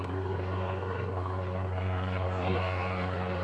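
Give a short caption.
Small single-engine propeller airplane flying overhead, its engine and propeller giving a steady drone that holds at one pitch.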